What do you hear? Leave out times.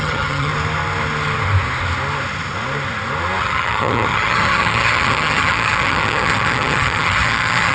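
Yamaha SuperJet stand-up jet ski's two-stroke engine running on the water, its pitch wavering up and down with the throttle, under a steady rush of spray and wind on a helmet camera.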